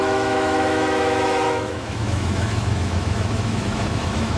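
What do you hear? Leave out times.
CSX Tropicana juice train led by two GE ES44AH locomotives sounding its horn for a grade crossing: a long blast, a short one.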